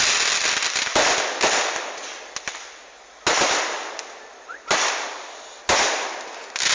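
Fireworks going off: a run of about six sharp bangs, roughly a second apart, each followed by a noisy tail that fades away.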